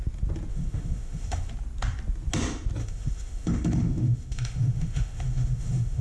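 Plastic parts of a Dosatron D9 dosing-pump motor being handled and fitted together by hand: low rubbing and handling noise with a few sharp plastic clicks and knocks, the loudest about two and a half seconds in.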